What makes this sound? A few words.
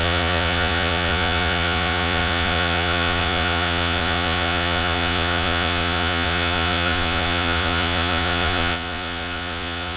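car engine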